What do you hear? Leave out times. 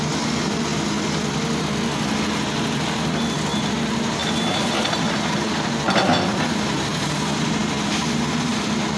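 Volvo crawler excavator's diesel engine running steadily as the boom and bucket work.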